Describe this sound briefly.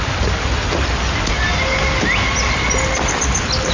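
A few sharp knocks of baseball pitching practice against a mattress target.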